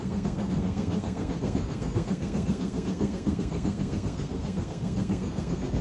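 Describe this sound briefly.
Steam locomotive hauling a train.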